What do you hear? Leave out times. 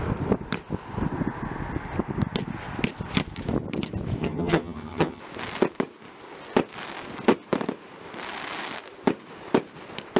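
Aerial fireworks display.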